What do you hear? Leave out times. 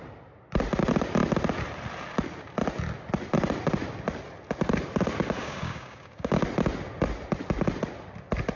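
Aerial fireworks going off in a rapid barrage of bangs and crackling.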